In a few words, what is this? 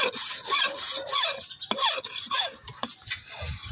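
hand file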